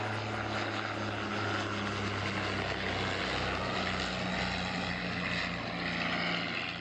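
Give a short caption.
A twin-engined de Havilland DH.89 Dragon Rapide biplane flying past, its two inverted inline six-cylinder engines and propellers running steadily.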